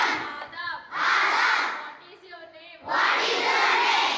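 A woman's voice calls out a short line and a large group of schoolchildren shouts it back in unison, call and response, with three loud group replies.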